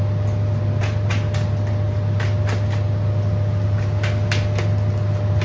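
A deck of tarot cards being shuffled in the hands: a run of short, sharp card clicks and slaps in small clusters from about one to five seconds in, over a steady low hum.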